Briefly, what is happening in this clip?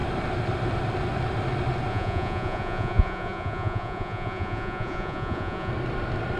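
Chinese 8 kW all-in-one diesel parking heater running steadily on its default setting, the burner and blower fan making a steady roar with faint whining tones.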